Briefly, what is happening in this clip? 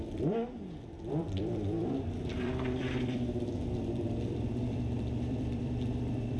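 A vehicle engine under way.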